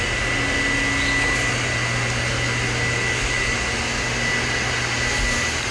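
Steady indoor background hum and hiss, with a faint steady high-pitched whine, typical of a running fan or air conditioner.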